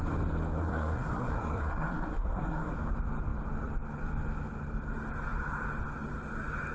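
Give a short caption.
Strong wind buffeting the microphone, a steady low rumble with gusts.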